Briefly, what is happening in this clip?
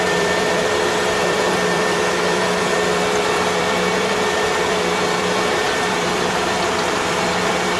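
Rice combine harvester running steadily while it cuts standing rice, heard from inside the cab: a constant machine drone from the engine and harvesting mechanism with several steady tones and no change.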